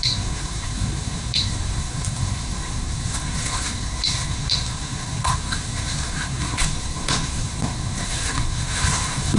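Homemade Geiger counter clicking at random, irregular intervals as it registers counts, about one click a second. Hands rustle against the plastic case near the end, with a soft thud.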